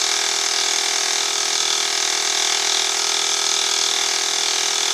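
Benchtop milling machine running steadily, its spindle driving a dovetail cutter through a cast iron cross slide: an even mix of several steady tones over a hiss, with no change in pace.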